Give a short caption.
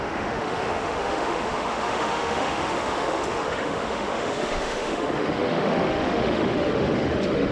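Small ocean waves washing in over reef rock and sand at the shoreline, a steady rushing that swells and eases, with wind buffeting the microphone.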